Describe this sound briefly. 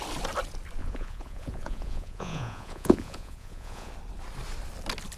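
Water splashing and sloshing against the side of a kayak in bursts.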